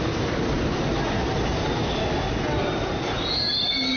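R68 subway train pulling into the station, its wheels and cars rumbling. About three seconds in, a high squeal of several steady tones sets in as it slows.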